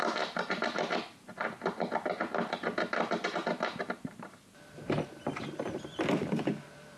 Rats Gnawing, Scratching, Squeaking and Scuttling
Rats scratching and gnawing on the wooden joists in my ceiling. They are also heard scuttling and squeaking. Recorded using a Sony PCM D100 using the built-in microphones.
I made this recording to prove to my landlord that there was a problem with rats in the house.
gnawing, rats, rodents, scratches, scratching, scuttling, squeaking